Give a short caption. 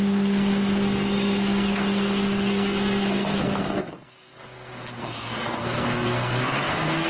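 Heil 5000 rear-loader garbage truck collecting: trash cans bang and clatter against the hopper as they are dumped.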